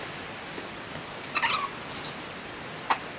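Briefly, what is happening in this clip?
Shih Tzu puppy whimpering.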